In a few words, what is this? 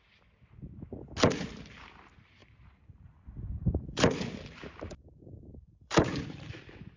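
machine gun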